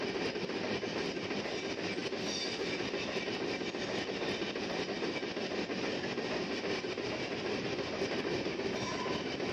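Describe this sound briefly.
Empty iron-ore hopper wagons of a long freight train rolling past close by at speed. Wheels on rail and the empty steel car bodies make a steady, loud rumble and rattle, with a few faint, brief high wheel squeals now and then.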